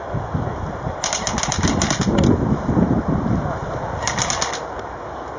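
An airsoft rifle firing two full-auto bursts of rapid clicks: a longer burst of about a second, then a short half-second burst about a second and a half later.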